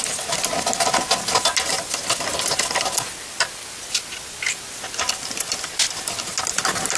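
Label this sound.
wheel nuts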